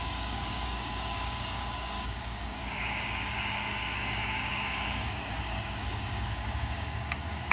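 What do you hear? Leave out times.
Prusa i3 MK2S 3D printer's cooling fans running with a steady hiss and a faint steady tone while the hotend and heated bed heat up to printing temperature.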